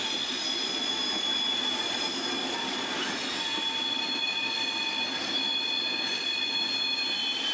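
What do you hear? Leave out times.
Freight train of covered wagons hauled by an SNCF BB 26000 'Sybic' electric locomotive rolling past, growing louder as it approaches.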